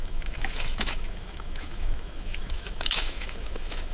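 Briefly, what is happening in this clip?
Dry sticks cracking and snapping as they are handled and laid onto a freshly lit kindling fire, with small crackles in between. Three sharp cracks stand out.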